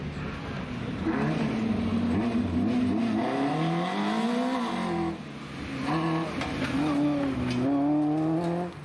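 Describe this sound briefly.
Citroën C2 rally car's engine revving hard on a gravel stage, its pitch climbing and dropping several times as it shifts through the gears and lifts off, growing louder as it approaches.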